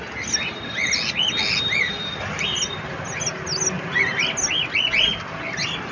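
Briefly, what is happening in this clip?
A cage of strawberry finches (red avadavats) chirping: many short, high calls overlapping one another without pause, over a steady low background rumble.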